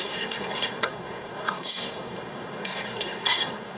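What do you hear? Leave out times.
Metal spatula scraping and tapping crushed salt out of a white ceramic mortar into a plastic weigh boat: a string of short, high scrapes and clinks.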